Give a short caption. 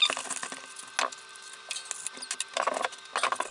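Scattered handling sounds: short squeaks and a few sharp clicks.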